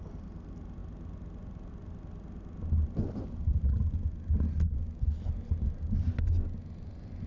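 Microphone handling noise: from about two and a half seconds in, heavy irregular low thumps and rubbing with a few sharp clicks as the camera is moved about. Before that there is a steady low rumble.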